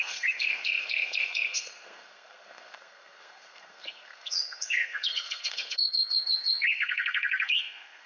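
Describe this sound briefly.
A songbird singing at night: loud, varied phrases of rapid repeated notes, about seven phrases with short pauses between them.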